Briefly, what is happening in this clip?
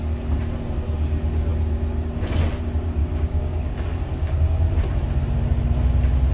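Inside the cabin of an Irisbus Citelis 12 city bus: its Iveco Cursor 8 six-cylinder diesel drones low, rising and falling in pitch as the bus pulls away and eases off several times.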